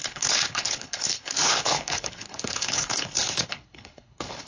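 A foil trading-card pack wrapper crinkling and tearing as it is opened, with many quick crackles. It dies down to a few faint rustles about three and a half seconds in.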